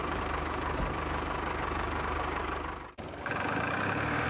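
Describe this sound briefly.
Tractor engine idling steadily.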